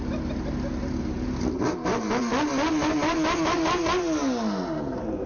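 Motorcycle engine running while riding, over a steady low rumble; about one and a half seconds in it revs up, climbing in pitch, then falls away again near the end as the throttle eases off.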